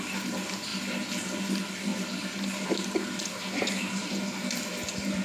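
A cat chewing a raw chicken foot, irregular wet crunches and clicks of teeth on bone, over a steady low hum.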